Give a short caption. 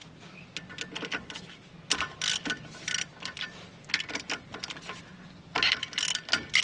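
Hand socket ratchet clicking in quick runs with short pauses between them, as the 12 mm nuts on a free-wheeling locking hub are undone one after another.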